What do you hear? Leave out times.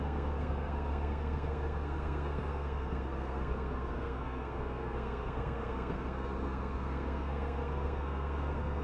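Touring motorcycle accelerating up an on-ramp onto the interstate.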